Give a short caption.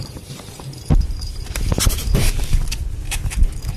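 Six-week-old ferret kits scrambling and wrestling on a blanket: soft rustling.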